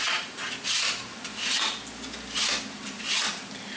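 Playing cards being handled: about five soft, brief card snaps or slides, a little under a second apart, as cards are spread and shown one at a time.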